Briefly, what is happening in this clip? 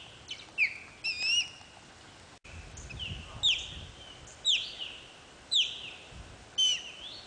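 Ospreys calling.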